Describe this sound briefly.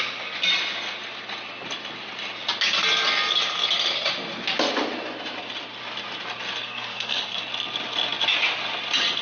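A gumball-handling kinetic sculpture running on AC motors: a steady low motor hum under repeated bouts of clicking and clattering from its metal mechanisms.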